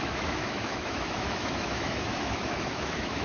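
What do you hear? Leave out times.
River water rushing over rock ledges in rapids and small falls, a steady, even rush.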